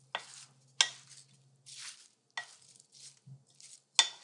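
Wooden spoon tossing diced watermelon, tomato and feta in a glass bowl: several sharp knocks of the spoon against the bowl, with soft wet stirring between them.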